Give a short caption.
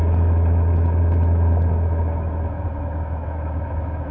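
Golf cart running along a paved road.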